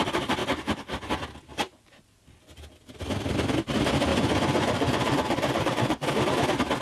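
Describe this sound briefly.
Backsaw sawing across several ganged-up pine pieces at once, a fast rasping back-and-forth in runs with short pauses.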